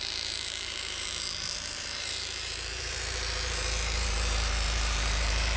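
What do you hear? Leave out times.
Honda S2000 four-cylinder engine running steadily at operating temperature, with a metallic timing-chain rattle: the sign of a worn timing chain tensioner (TCT).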